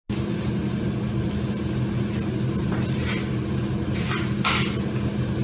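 Onion and bacon frying in oil in a pan, a steady sizzle, starting after a short gap at the start. A brief clatter of a utensil about two-thirds of the way through.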